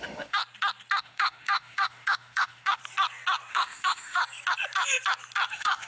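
A man laughing uncontrollably in rapid, high-pitched squeals, about four or five a second, each falling in pitch, starting about half a second in.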